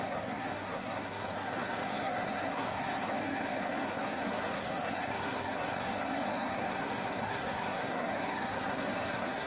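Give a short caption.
Drilling machine running steadily with a mains motor hum as a 3.3 mm drill bores a tapping hole in a small metal part.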